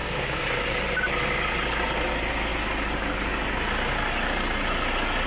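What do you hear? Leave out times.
Vehicle engine idling steadily.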